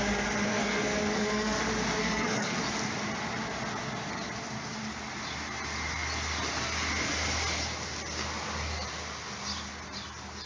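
Motor vehicle engine and road noise with a steady low hum, loud at first and then fading slowly.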